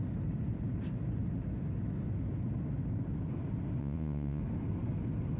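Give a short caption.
Boeing 737-900ER cabin noise heard from a window seat over the wing during the descent: the steady, low-pitched sound of the engines and the airflow past the fuselage.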